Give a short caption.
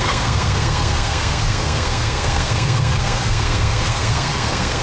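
Low, fluctuating rumble of wind on the microphone outdoors.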